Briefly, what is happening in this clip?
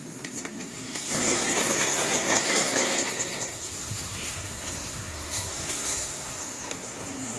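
Steak sizzling and crackling on a hot grill grate.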